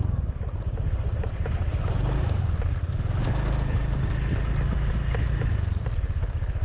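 Small motor scooter engine running as it rides slowly along a dirt track, with wind rumbling on the microphone.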